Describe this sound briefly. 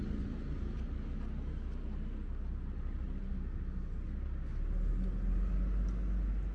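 Road traffic: a city bus and cars driving past on a wide street, a steady rumble of engines and tyres.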